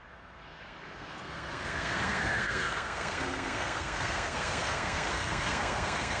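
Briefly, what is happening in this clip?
Amtrak passenger train of stainless-steel Amfleet coaches passing through a station at speed.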